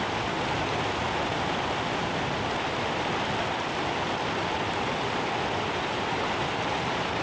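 Creek water pouring over a large beaver dam, a steady waterfall rush.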